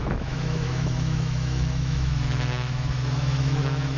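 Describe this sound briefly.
Tarot 690S hexacopter's six brushless motors and propellers spinning at idle with a high whine.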